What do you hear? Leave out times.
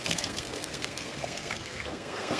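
A bicycle's front wheel pushing through floodwater, with water splashing and sloshing around the wheel and fork in irregular bursts over a steady wash of water and rain.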